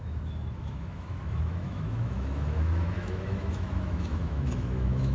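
A van's engine running and growing steadily louder as the van drives closer.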